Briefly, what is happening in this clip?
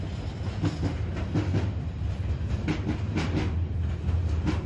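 Train running past at close range: a steady heavy rumble with wheels clicking over rail joints the whole way through.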